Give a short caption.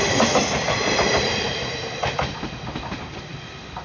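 JR 183 series electric multiple unit passing at speed.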